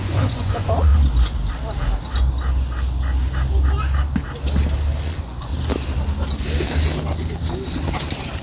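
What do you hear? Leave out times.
Dogs playing.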